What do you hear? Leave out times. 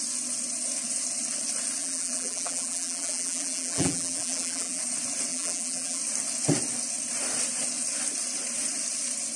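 Kitchen tap running steadily into a sink, with plastic bags rustling and crinkling as shrimp are handled and a few sharp knocks.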